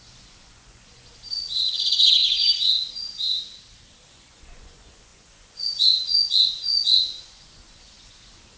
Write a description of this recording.
Binaural recording of a greenfinch and redstart singing with a rooster in distance. Recorded with Soundman OKM on Sony PCM D100